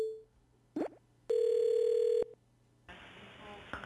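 Telephone tones from a computer softphone dialer. A short beep sounds as the call is hung up, a brief chirp follows about a second in, then a steady call tone lasts about a second as the number is redialled. Near the end a new phone line opens with a faint hiss.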